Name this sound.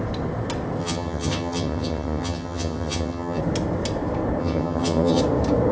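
parts handling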